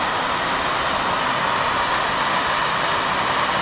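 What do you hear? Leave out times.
Steady rush of water from a small waterfall cascading down a rock channel.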